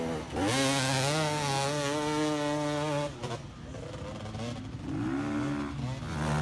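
Enduro dirt bike engine revving hard as it climbs a steep sandy hill. The revs sweep up at the start and hold high, cut off about three seconds in, then climb again near the end.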